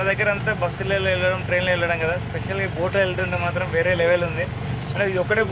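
A motorboat's engine running with a steady low drone under a man talking.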